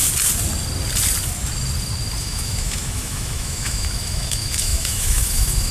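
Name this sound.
insect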